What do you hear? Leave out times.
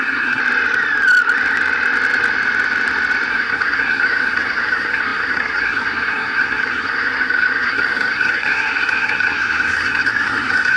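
Motorcycle engine running while riding along, heard on the bike's own camera as a steady high-pitched whine with wind rush.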